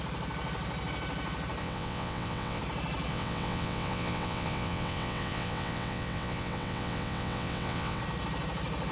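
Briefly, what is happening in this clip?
Home-built bandsaw mill running steadily while a teak plank is fed through the blade and ripped lengthwise.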